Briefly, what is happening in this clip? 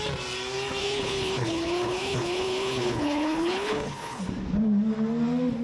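Drifting car's engine held at high revs, its note wavering as the car slides.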